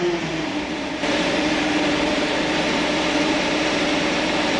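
Steady mechanical hum with a faint droning tone that slides down in pitch about half a second in and then holds steady.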